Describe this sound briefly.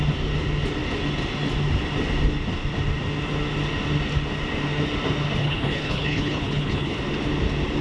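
A Class 66 diesel locomotive with an EMD two-stroke V12 engine approaches.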